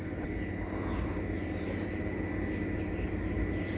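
A steady low rumble, like an engine drone, with a thin steady high whine over it and no sharp strikes.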